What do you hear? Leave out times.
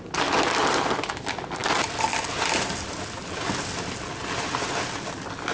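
Parchment paper rustling and crinkling as it is handled, folded and pressed into a square metal cake pan, in irregular bursts with a couple of short pauses.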